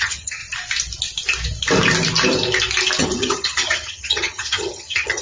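Black-eyed pea vadas deep-frying in hot oil on a medium flame, a steady sizzle full of fine crackles as they are turned in the pan. There is one sharp click about three seconds in.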